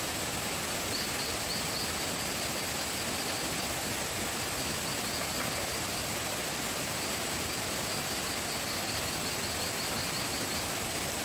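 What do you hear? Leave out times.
Steady rushing outdoor noise.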